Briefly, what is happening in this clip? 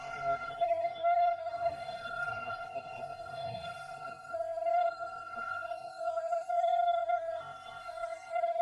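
Federal Signal 2001-SRN rotating mechanical warning siren sounding its steady Alert signal: one loud held tone at constant pitch, swelling and dipping in loudness as the horn turns.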